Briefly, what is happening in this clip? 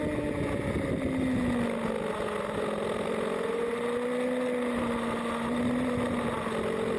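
Sport motorcycle engine at racing speed, its note climbing in repeated runs and dropping back at each gear change.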